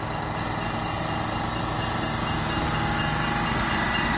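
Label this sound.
rail car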